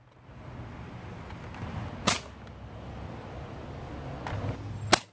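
Homemade Nerf dart blaster built into a Super Nintendo Super Scope shell, with a foot-long brass barrel, firing twice about three seconds apart, each shot short and sharp.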